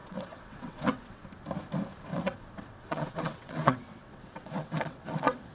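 Razor knife scraping and trimming leftover plastic burrs from drilled holes in a plastic food-grade bucket: short irregular scrapes and clicks, one or two a second, the sharpest about four seconds in.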